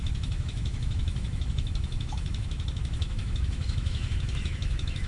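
Wind buffeting the microphone in an open field, a steady low rumble. Faint rapid high ticking and a few faint falling chirps sound over it in the second half.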